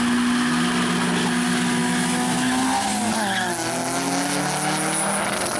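Race car engines running hard at high revs over a continuous hiss. About three seconds in, the pitch drops briefly and then climbs steadily again, like a gear change during a drag run.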